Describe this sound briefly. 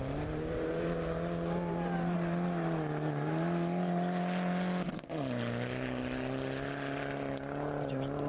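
Rally car engine running hard.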